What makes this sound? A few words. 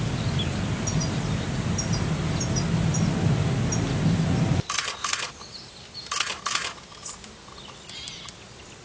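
nuthatch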